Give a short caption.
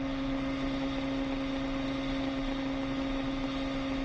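A vehicle travelling at a steady highway speed: a constant drone that holds one pitch throughout, over steady road and wind noise.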